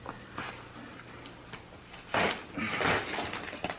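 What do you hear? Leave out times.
Duct tape crinkling and tearing as it is pulled and peeled off cloth trousers.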